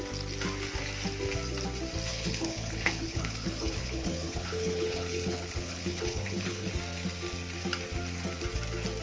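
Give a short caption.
Semolina-and-rice-flour-coated Bombay duck (bombil) pieces shallow-frying in hot oil in a pan, sizzling and crackling steadily.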